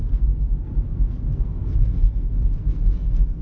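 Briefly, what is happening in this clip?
Inside a moving car: a steady low rumble of tyre, road and engine noise while driving on a rough paved road.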